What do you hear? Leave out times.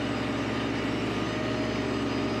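Large tractor diesel engines running steadily under load as a John Deere 8110 tows a Case IH Quadtrac, stuck after its tracks spun on ice, with a recovery strap.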